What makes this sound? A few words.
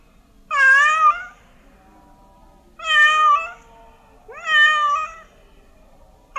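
cat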